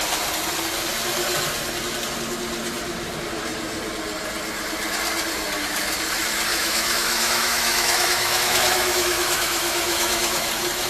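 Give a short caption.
Model train locomotive's electric motor running as the train circles the layout: a hum whose pitch wavers up and down, over a steady rushing rattle of wheels on track.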